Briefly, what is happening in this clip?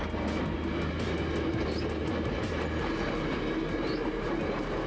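Stainless-steel passenger cars of VIA Rail's The Canadian rolling past close by.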